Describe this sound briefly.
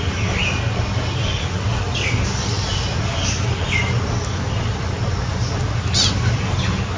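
Small birds chirping in short, irregular high notes over a steady low hum.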